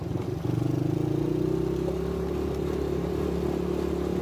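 250cc Lida ATV engine running under throttle. The note dips briefly about half a second in, then climbs gradually and holds steady as the quad accelerates.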